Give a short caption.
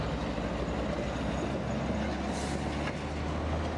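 Road traffic passing close by: heavy truck engines and cars running, with tyre noise on asphalt. The noise swells and fades as each vehicle goes past.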